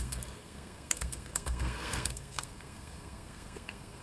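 A few faint computer keyboard keystrokes, with the clicks dying away about halfway through.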